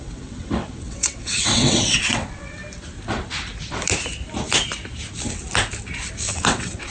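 Fresh taro leaf stalks snapped by hand into short pieces: five sharp snaps about a second apart, after a brief tearing rustle about one and a half seconds in.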